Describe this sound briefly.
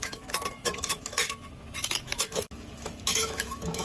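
Cooked snail shells clattering and clinking against a metal ladle and aluminium pot as they are scooped out and dropped into a plastic colander: many irregular sharp clicks.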